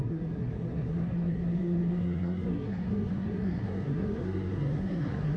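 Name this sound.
car engine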